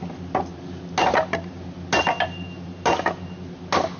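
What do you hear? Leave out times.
Kindling being chopped by hand.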